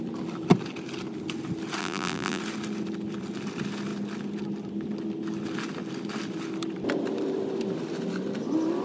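Plastic bags and loose trash rustling and crinkling as they are gathered out of a car's footwell, over a steady low hum. Near the end a vehicle engine grows louder and rises in pitch.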